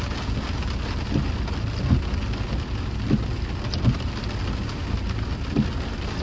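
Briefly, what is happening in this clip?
Rain falling on a moving car.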